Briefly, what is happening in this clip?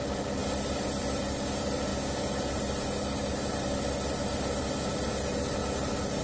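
10-inch Highland Park lapidary slab saw running steadily, its diamond blade grinding through a thunderegg held against it by hand.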